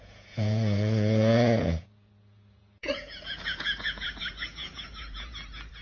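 A sleeping small dog gives one loud, drawn-out snore with a wavering pitch, about half a second in. After it comes a fast run of short, high pulses that gradually thin out.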